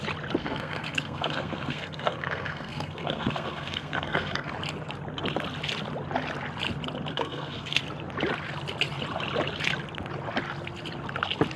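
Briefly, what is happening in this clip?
Water lapping and dripping around an inflatable kayak under way, in many small irregular splashes and ticks over a steady low hum.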